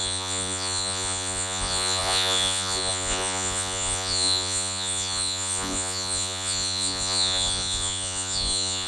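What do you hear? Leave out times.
Outdoor nature ambience: a steady high insect trill with many short, falling bird chirps repeating throughout, often two or three in quick succession.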